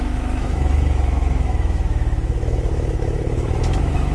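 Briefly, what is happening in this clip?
Honda motorcycle engine running while riding, its pitch and loudness rising and falling with the throttle over a heavy low rumble.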